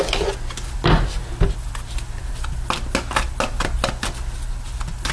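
A tarot deck being shuffled by hand: a sharp knock about half a second in, then a quick run of light clicks as the cards slide and slap together.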